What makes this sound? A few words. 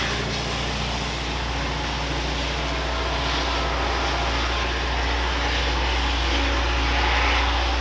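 train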